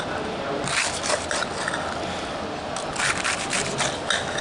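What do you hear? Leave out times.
Knife and carving fork cutting through the crisp fried crust of a deboned stuffed duck: scattered crunches and sharp clicks of steel on steel and on the serving platter.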